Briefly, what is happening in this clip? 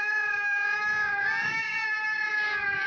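A cat's recorded yowl played from a phone's speaker.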